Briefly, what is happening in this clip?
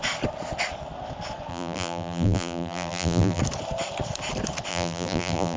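Irregular footsteps and sharp knocks of boots on rock, with a faint whistling tone gliding up and down.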